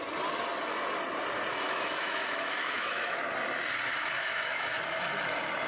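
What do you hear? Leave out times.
Manual push reel lawn mower being pushed across grass.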